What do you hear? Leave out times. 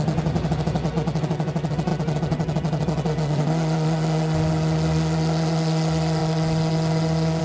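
Homemade valveless pulsejet running loud.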